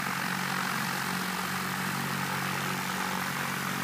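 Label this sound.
airplane engine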